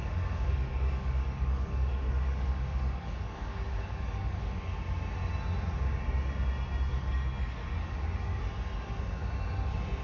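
Steady low rumble of a paint spray booth's ventilation fans, heard through the booth's glass door, with a few faint steady hum tones above it.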